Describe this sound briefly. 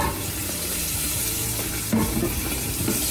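Tomato sauce and spices frying in oil in a lidded non-stick pan: a soft sizzle with a few sharp knocks.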